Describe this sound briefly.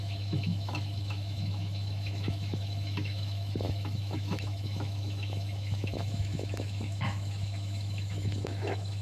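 Water trickling in a land crab's tank over a steady low hum.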